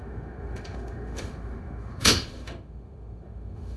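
Dillon 1050 reloading press being cycled, its toolhead coming down: a few light metallic clicks and one sharp, loud clack about two seconds in, over a steady low hum.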